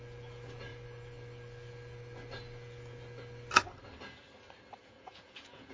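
Train carriage interior: a steady low hum, then a sharp click about three and a half seconds in. The hum stops with the click, leaving only faint scattered ticks and rattles.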